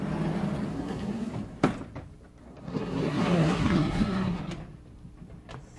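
Vertically sliding chalkboard panels being pushed along their tracks: two long sliding runs of a couple of seconds each, with a single sharp knock between them about one and a half seconds in.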